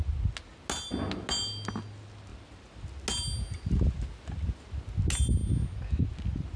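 Hammer blows on a steel fire poker on an anvil, straightening its handle. There are four sharp, ringing strikes at uneven intervals, with a low rumble underneath.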